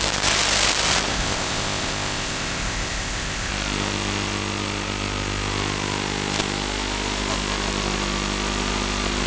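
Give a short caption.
Steady electrical hum and hiss.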